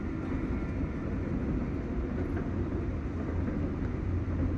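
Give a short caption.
An R188 subway train running at speed, heard on board. There is a steady rumble of wheels on rail, and the traction motors whine, gliding up and down in pitch.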